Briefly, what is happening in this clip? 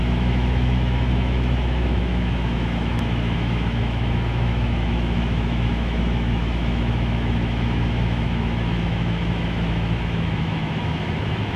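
Cessna 172's engine and propeller heard from inside the cabin over wind noise.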